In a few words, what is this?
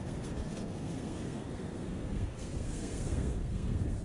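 wind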